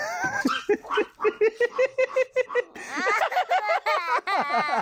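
A frightened toddler crying after a rooster jumped at him: short, rapid sobbing cries at about four or five a second, breaking into a long wail about three seconds in.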